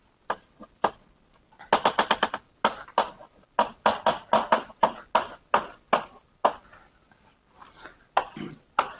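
Chalk writing on a blackboard: a quick run of short, sharp taps and strokes as an equation is written, a pause, then a few more strokes near the end.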